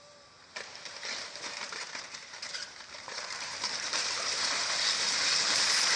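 A wooden building collapsing as an excavator pulls it down. Timber cracks and splinters from about half a second in, building to a loud crash as the roof and walls fall near the end.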